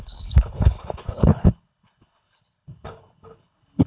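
A few knocks and bumps of a phone being handled, about half a second and one and a half seconds in, then the sound cuts out to silence for about a second before a few faint taps.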